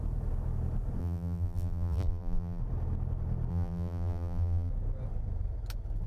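Piper PA-28 Warrior III's four-cylinder Lycoming engine idling steadily on the ground, heard from inside the cockpit, with a few sharp clicks as panel switches are flipped.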